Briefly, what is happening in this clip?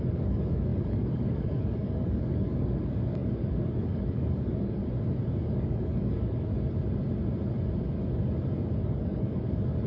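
Steady, low cabin noise inside an Embraer E190 airliner in flight: airflow over the fuselage and its GE CF34 turbofan engines, heard from a window seat by the wing.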